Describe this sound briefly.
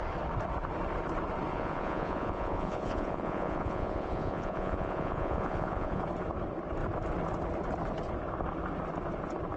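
Steady wind rumble on a handlebar-mounted microphone, mixed with tyre noise as an e-bike rolls over a gravel track.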